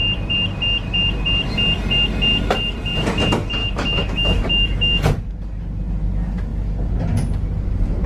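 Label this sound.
tram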